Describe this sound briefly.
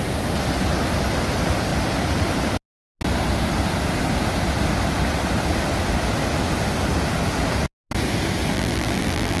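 Provo River Falls in heavy flow: a loud, steady rush of whitewater pouring over rock ledges, cut off by three brief silent gaps.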